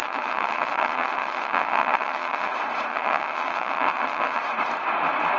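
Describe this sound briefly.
Steady hiss and static from a Tecsun PL-330 portable radio tuned to 850 kHz on the AM (medium wave) band, with no station coming through clearly.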